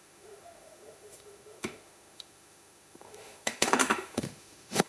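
Plastic novelty pen being handled and clicked: a few sharp clicks, then a quick cluster of clicks and rattles about three and a half seconds in and single clicks after it.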